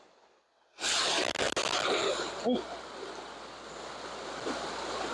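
After about a second of silence, a sudden loud rush of noise starts. It eases after a couple of seconds into the steady rushing of fast-flowing river current.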